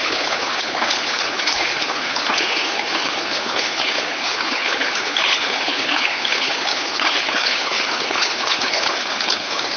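A crowd clapping steadily: continuous applause made of many fast, overlapping hand claps.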